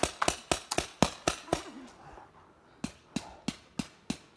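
Paintball markers firing in rapid strings of sharp pops, several a second, with a pause of about a second around the middle before the shooting resumes.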